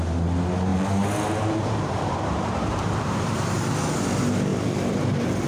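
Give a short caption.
Road traffic heard from a moving motorbike: a steady rumble of engines and tyres.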